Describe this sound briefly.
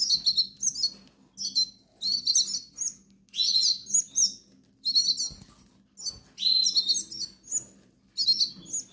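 Hungry canary nestling begging for food: runs of rapid, high, insistent chirps as the adult feeds it, with wing flutters and a couple of soft knocks.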